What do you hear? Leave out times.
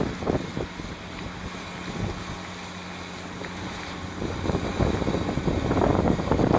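Sandvik QJ341 mobile jaw crusher running: a steady engine hum under irregular clattering of rock.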